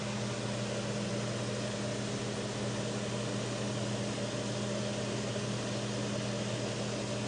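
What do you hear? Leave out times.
Steady electric fan running: a constant motor hum under an even rush of moving air.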